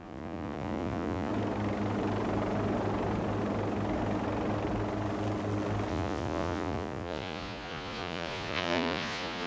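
Helicopter engine and rotor running steadily, a low pulsing drone over a rushing noise. It fades in over the first second, and a brief louder rush of hiss comes near the end.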